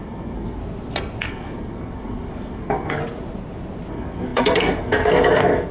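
Snooker balls clicking on the table: two sharp knocks a third of a second apart, then near the end a louder, longer run of clacks.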